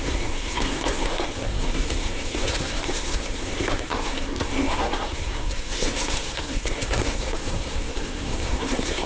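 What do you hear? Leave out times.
Mountain bike ridden over a rough climbing trail: steady rumbling noise with frequent sharp clicks and knocks as the bike rattles over the ground.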